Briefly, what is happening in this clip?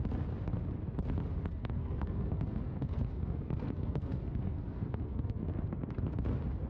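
A large aerial fireworks display: many shells bursting in quick succession, their booms running together into a continuous rumble, with sharp cracks and pops all the way through.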